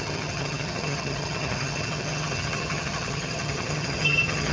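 Steady engine rumble of a large vehicle moving slowly, heard from on board, with a short high-pitched beep about four seconds in.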